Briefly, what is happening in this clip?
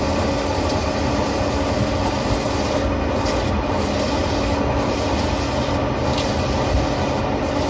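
Okuma CNC turret lathe spindle running steadily, a constant hum with a few faint ticks.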